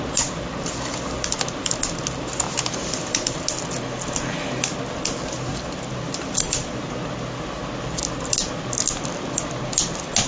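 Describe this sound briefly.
Small screwdriver clicking, tapping and scraping against the edge and circuit board of a laptop LCD panel while prying loose a glued-down part.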